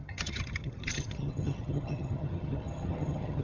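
Low outdoor rumble, like wind on the microphone, with a few sharp clicks about half a second to a second in, as of small metal objects being handled.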